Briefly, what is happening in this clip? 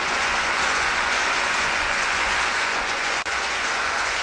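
In-shell walnuts rattling and tumbling inside the rotating perforated steel drum of a walnut sizing machine, a dense, steady clatter as the nuts are graded by size and drop through onto the metal sorting trays.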